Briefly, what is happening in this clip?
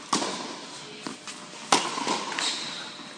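Tennis ball struck by racquets in a rally and bouncing on the hard court.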